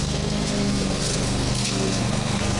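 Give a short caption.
Lawn mower's small engine running steadily at mowing speed, with a few short high crackles over the top.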